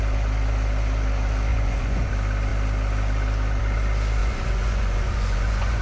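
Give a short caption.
John Deere 2025R compact tractor's three-cylinder diesel engine running steadily as it drives forward pushing leaves with a front loader rake.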